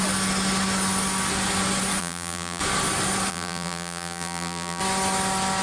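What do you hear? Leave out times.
CNC router-bit jigsaw at work: the high-speed spindle runs with a steady hum while its router bit cuts a curved contour through a thick wooden board, with a continuous hiss of cutting.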